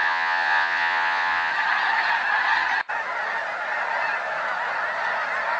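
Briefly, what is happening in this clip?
A large flock of snow geese calling together.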